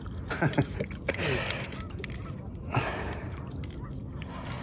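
A person breathing out heavily a few times, gasping and sighing, with two sharp knocks close together a little over half a second in.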